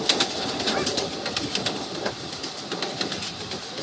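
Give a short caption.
Ride-on miniature railway train running along its track: a steady rumble with sharp, irregular clicks of the wheels on the rails.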